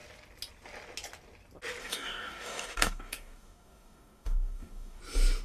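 Close-miked eating sounds: a sip through a straw from a fountain cup, then small clicks and rustles from handling a hot chicken wing, with a louder rush of noise near the end.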